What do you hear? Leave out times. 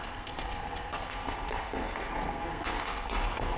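Badminton rackets striking a shuttlecock in a rally: scattered sharp cracks.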